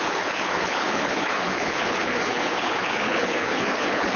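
Audience applauding steadily, a dense patter of many hands clapping in a hall.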